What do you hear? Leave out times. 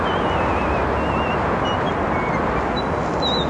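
Outdoor city ambience: a steady rush of distant city noise, with small birds chirping now and then in short, wavering high notes.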